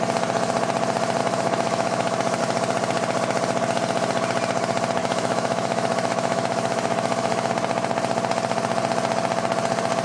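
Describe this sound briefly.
Motorboat engine running steadily at constant speed, a loud even drone with a rapid firing beat, heard from aboard the boat.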